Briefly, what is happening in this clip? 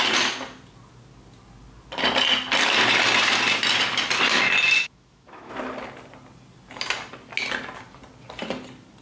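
Large plastic building blocks clattering as hands rummage through a pile of them, in three dense bursts. Between the bursts come many separate sharp clicks and taps as bricks are pressed together.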